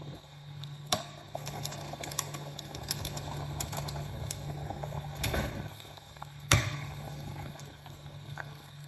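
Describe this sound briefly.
Pork sinigang broth boiling in a stainless steel pot, a steady bubbling, with a steady low hum underneath. Half a dozen sharp knocks, the loudest sounds, come at irregular intervals through it.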